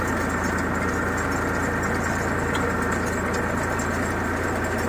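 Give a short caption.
Redlands scaleless baler running steadily, its drive giving a low, even hum while the twine-wrapping guide travels along its shaft.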